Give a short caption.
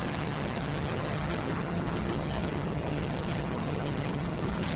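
Ocean surf breaking and washing in, with wind buffeting the microphone.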